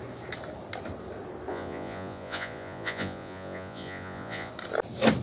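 Hands massaging a spice marinade into a whole raw chicken in a plastic bowl: faint wet squishing with a few soft clicks, and a louder knock near the end.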